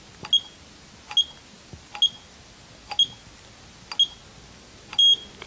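Icare rebound tonometer taking six readings on an eye: each time the probe fires there is a faint click and a short high beep, about one a second. The sixth beep is longer and marks the end of the six-reading series.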